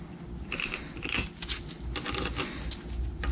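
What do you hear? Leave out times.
Small steel fillister-head screws clicking and rattling as they are picked up and threaded by hand into a cast-iron gear coolant pump body, with scattered light metal taps.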